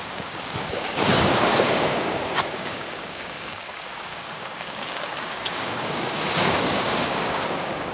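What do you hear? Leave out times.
Waves washing on the shore in slow swells.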